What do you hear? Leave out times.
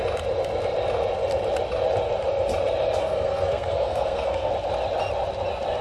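Model train running along its track, a steady mechanical running noise of motor and wheels on the rails with small scattered ticks, heard from a camera riding on the train.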